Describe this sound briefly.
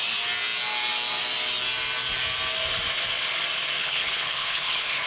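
Angle grinder with a thin cutoff wheel cutting into a steel chassis frame member: a loud, steady, high-pitched grinding hiss.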